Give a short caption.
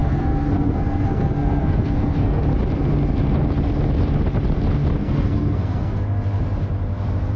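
Fishing boat's engine running under way with a steady note, with wind buffeting the microphone.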